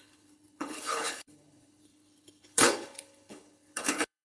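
A spatula scraping and clattering against a nonstick frying pan in a few short bursts as a semolina pancake is worked and turned, the loudest about three seconds in. The sound cuts off suddenly near the end.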